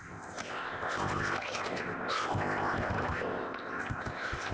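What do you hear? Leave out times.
Seawater sloshing and splashing right against a phone held at the surface by a swimmer, with the microphone dipping in and out of the water.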